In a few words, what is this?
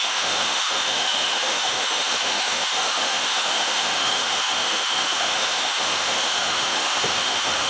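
belt sander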